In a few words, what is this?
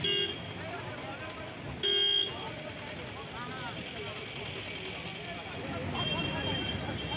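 vehicle horn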